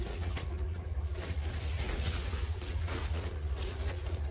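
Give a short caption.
Muddy floodwater trickling and pouring into a clogged curbside drain inlet, with several sharp splashes as gloved hands work debris out of the opening. A steady low drone runs underneath.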